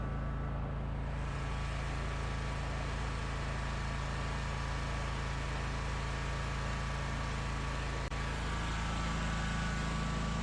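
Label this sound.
lawn machine engine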